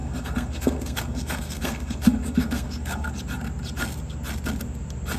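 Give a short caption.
Spine of a Victorinox Swiss Army knife's saw blade scraped down a mini ferro rod in repeated rasping strokes, striking sparks into jute twine tinder.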